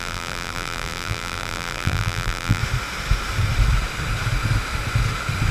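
Rushing water from small cascades pouring into a rocky river pool: a steady hiss, with uneven low rumbling from about two seconds in.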